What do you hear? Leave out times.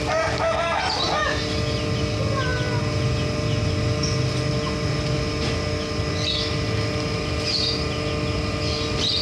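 A kitten gives one meow that falls in pitch.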